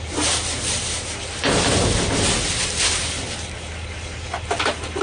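Trash bags and boxes being shifted about in a dumpster: plastic rustling, a louder stretch of handling about a second in, and a few sharp knocks, over a steady low hum.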